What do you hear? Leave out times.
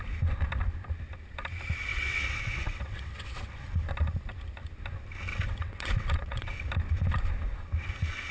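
Skis swishing through powder snow in a run of turns, over a low rumble of air and jolts on a body-worn camera. Frequent sudden thumps come from bumps and pole plants.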